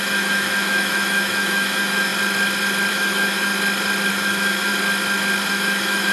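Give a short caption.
Stand mixer running steadily at high speed, its motor whine holding one pitch, whisking eggs and sugar into a foamy batter in a stainless steel bowl.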